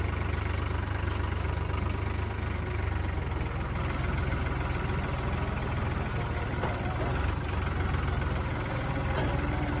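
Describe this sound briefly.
Diesel engine of farm machinery running at a steady speed, an even low drone.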